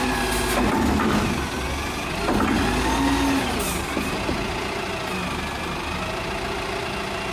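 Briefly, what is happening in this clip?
Mack front-loader garbage truck with a Curotto-Can working: the diesel runs steadily while the hydraulics whine, rising and falling in pitch as the arm and can move. Repeated clanks and bangs come as carts of yard waste and brush are dumped.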